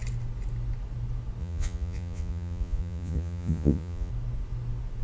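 Scattered small metal clicks and taps of pliers and small fishing-reel parts being handled, about five sharp clicks and one soft knock over a low steady hum.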